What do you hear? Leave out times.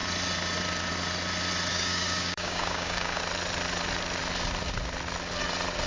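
Light aircraft's piston engine running, with propeller noise.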